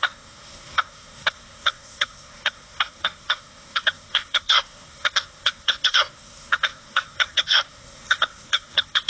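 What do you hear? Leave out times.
Red-legged partridge calling.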